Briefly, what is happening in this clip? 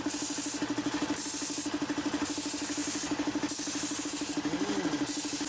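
Gravity-feed spray gun hissing in six short bursts as the trigger is pulled on and off, spraying metallic green base coat onto the car body. Underneath is a steady, pulsing motor hum.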